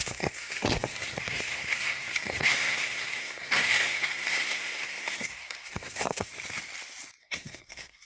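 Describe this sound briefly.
Footsteps through dry fallen banana leaves and undergrowth: irregular crunching and crackling of dry leaves underfoot.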